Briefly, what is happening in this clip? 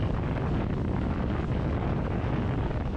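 Steady wind buffeting the microphone aboard a speedboat under way, with engine and water noise underneath.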